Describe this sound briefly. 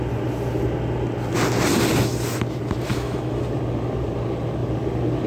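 A steady low hum.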